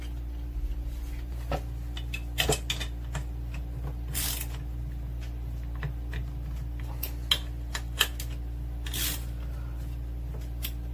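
Metal clutch parts (clutch wheel, spindle and studded plate) being handled and fitted together by hand: scattered clicks, light knocks and short scrapes, with two sharper clicks near the end. A steady low hum runs underneath.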